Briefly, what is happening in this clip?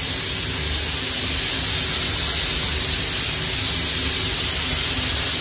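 Air-fed gravity spray gun hissing steadily as it sprays primer onto car panels.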